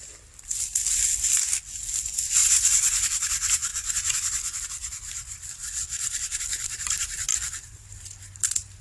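Dry kindling and wood shavings being handled and arranged by hand: a few sharp clicks of wood pieces knocking together, and a stretch of scratchy rubbing and rustling in the middle.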